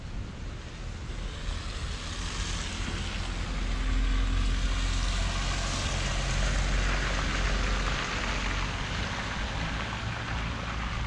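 A vehicle passing on a wet, slushy road: tyre hiss over engine rumble swells over a few seconds, is loudest midway, then fades.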